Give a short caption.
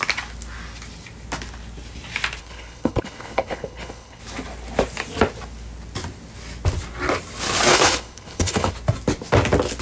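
Packaging being handled and unwrapped.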